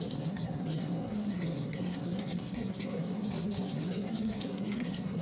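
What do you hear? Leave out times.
Food deep-frying in hot oil in a wok: a steady sizzle full of small crackles, over a low steady hum.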